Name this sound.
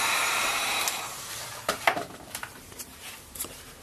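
heat gun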